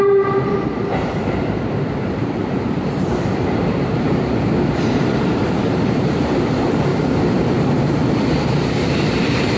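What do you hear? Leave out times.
Sendai Subway Namboku Line 1000-series train arriving at an underground station.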